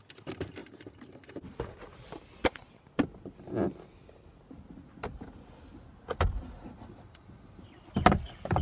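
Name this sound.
dashboard trim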